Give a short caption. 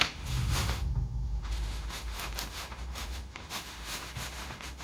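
Paper handled: stiff journal pages, flaps and tags rustling and flapping.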